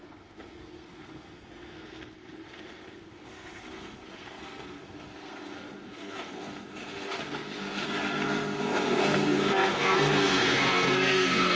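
Mariner 115 outboard motor on a 16-foot speedboat running at speed, faint at first and growing steadily louder over the last several seconds as the boat comes close. The hiss of its spray and wake rises with it.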